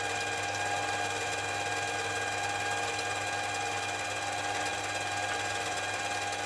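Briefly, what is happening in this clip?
7x14 mini lathe running, with a steady whine from its motor and gear drive over a low mains hum.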